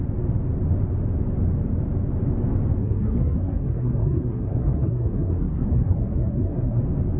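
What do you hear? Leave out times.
The icebreaker Aurora running through drift ice: a steady low rumble from the ship's engine and hull, even throughout with no distinct cracks or knocks.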